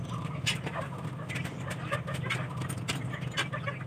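Chicken feet simmering in adobo sauce in a pan: scattered pops and crackles of the bubbling liquid over a steady low hum.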